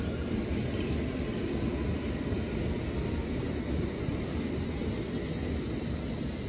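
London Underground Metropolitan line S8 Stock train running into the platform: a steady, loud rumble of wheels on rail with a faint steady whine above it, easing slightly towards the end.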